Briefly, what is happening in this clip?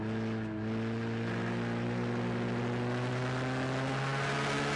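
Race car engine heard from inside the car while lapping a short oval.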